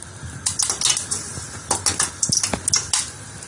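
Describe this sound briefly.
Balls of lachha semai vermicelli batter deep-frying in hot olive oil, crackling in scattered, irregular pops.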